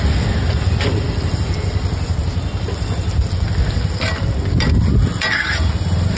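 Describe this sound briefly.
Steady low rumble of street noise, with scattered clinks and scrapes of steel utensils against pots and foil plates as street food is served.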